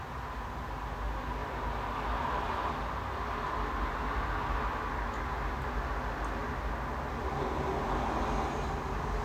Soundscapes > Indoors
AMB-Roomtone, Interior, CityTraffic - Tallinn, Estonia - 9Nov2025,1641H
Roomtone recorded inside an apartment with open window in Tallinn, Estonia. Recorded using iPhone 14 internal microphone and processed in iZotope RX.